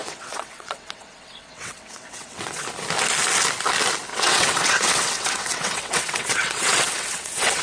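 A dog digging and rooting through a pile of straw and plastic sheeting: straw rustling and crackling, with plastic crinkling. It dies down for a moment about a second in, then grows louder again from about two and a half seconds in.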